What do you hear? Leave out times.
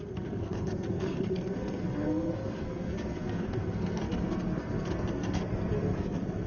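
Formula SAE race car driven hard on a track.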